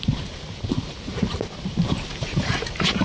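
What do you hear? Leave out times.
Horse cantering on a sand arena.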